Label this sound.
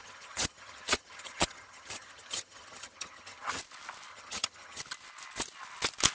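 clicks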